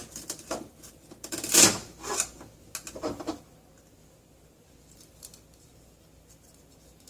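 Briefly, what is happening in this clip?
Hard plastic toy food handled by hand.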